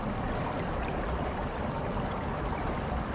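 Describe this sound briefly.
A small rocky stream running fast over stones and breaking into white water: a steady, even rush of water with no changes.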